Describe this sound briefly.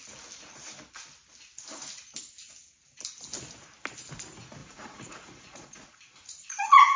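Two dogs play-wrestling.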